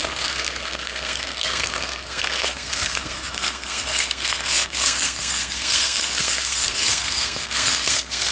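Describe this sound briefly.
Paper bag being crinkled and crumpled without a break: a dense, continuous crinkling full of small sharp crackles.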